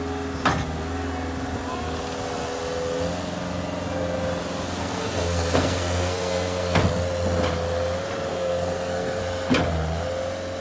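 Cat 289C compact track loader's diesel engine running steadily as the machine drives on its rubber tracks, with a steady whine over the engine and about five sharp clanks spread through.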